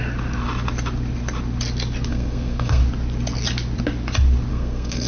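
Trading cards being thumbed through by hand: faint ticks of card edges sliding past each other, with two slightly louder clicks about two and a half and four seconds in, over a low steady hum.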